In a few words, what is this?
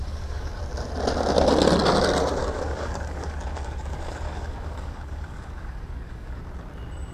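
RC airplane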